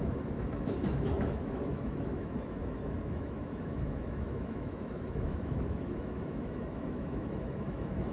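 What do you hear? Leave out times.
Interior of an R160A subway car running between stations: a steady rumble of wheels on the rails, with occasional clicks as the wheels cross rail joints.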